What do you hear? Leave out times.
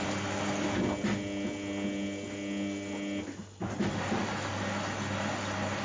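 Samsung WF80 front-loading washing machine tumbling its load during the final rinse.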